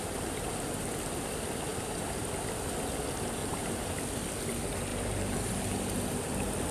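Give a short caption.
Steady rushing of a muddy river's current flowing past the bank.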